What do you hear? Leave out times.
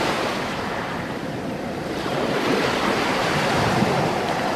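Ocean waves washing.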